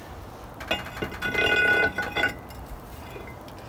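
Steel brake disc from a Ford Focus rear brake kit being slid over the wheel studs onto the hub. A click about a second in, then about a second of metal scraping and clinking with a ringing tone.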